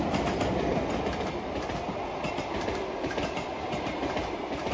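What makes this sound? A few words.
passenger train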